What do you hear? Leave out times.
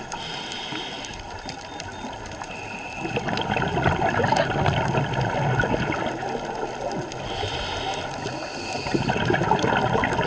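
Scuba breathing through a regulator, heard underwater through a camera housing: a short hiss on each inhale.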